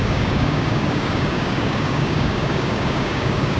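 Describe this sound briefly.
Parked tiller ladder fire truck's diesel engine idling, heard as a steady, even noise with a low hum underneath.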